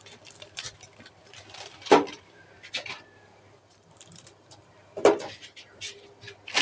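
Handling sounds of a packet of Maggi instant noodles: crinkly plastic wrapper rustling and a few sharp clicks and taps, the loudest about two seconds in, as the noodle block goes into an aluminium saucepan.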